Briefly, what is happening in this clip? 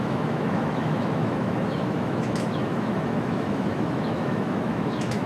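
Steady city background noise, with a few short, high chirps.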